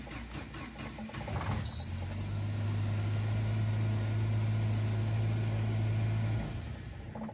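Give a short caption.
A screwdriver banging hard on a Jeep YJ Wrangler's engine computer (ECM), a quick run of sharp knocks.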